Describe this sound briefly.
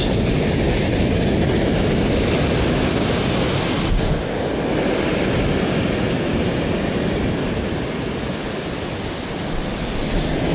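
Ocean surf breaking against the rocks at the foot of a sea cliff, a steady wash that swells and ebbs as each set of waves comes in, with three larger surges.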